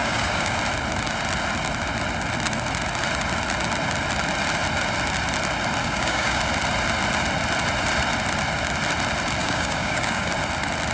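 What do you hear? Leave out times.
Texas Chainsaw novelty ground firework spraying sparks.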